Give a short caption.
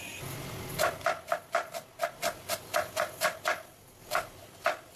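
Kitchen knife dicing a red onion on a plastic cutting board.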